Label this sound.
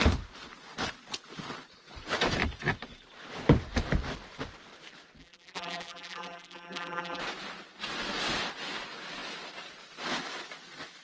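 logs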